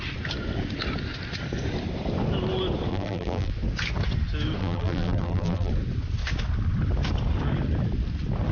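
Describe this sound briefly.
Wind buffeting the microphone in a steady low rumble, with many short knocks and slaps scattered through it as catfish are dropped from the live well onto the boat's floor and flop about.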